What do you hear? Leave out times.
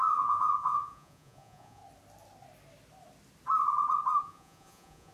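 Zebra dove (local Javanese perkutut) cooing.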